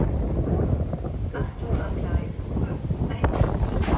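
Wind buffeting a phone microphone, a loud low rumble, with knocks from the phone being handled.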